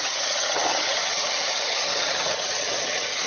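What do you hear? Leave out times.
Chicken korma and ghee-toasted rice sizzling steadily in a hot pan as they are stirred together with a spatula.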